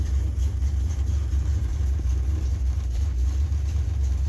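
Rebuilt 1968 Chevrolet 327 small-block V8, bored .060 over with a lumpy cam, idling steadily on its first start in the car: a loud, deep, even rumble.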